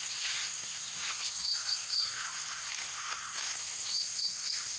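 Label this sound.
insects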